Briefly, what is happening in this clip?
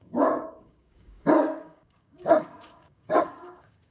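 Great Dane barking loudly.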